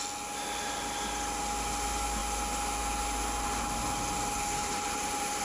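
Wood lathe running steadily while a paper towel rubs the spinning wooden roof piece, applying a second coat of wax polish; a steady whine over an even hiss.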